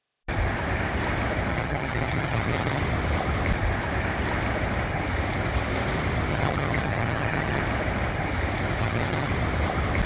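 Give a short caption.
Meltwater stream in spring thaw, running with a steady rush of water and a low rumble underneath.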